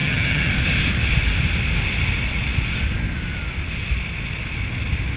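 Wind rushing over the camera microphone of a paraglider in flight: a steady hiss and buffeting that eases slightly in the middle.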